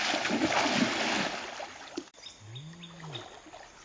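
Water splashing for about two and a half seconds, cut off abruptly, then a short low hum that rises and falls in pitch.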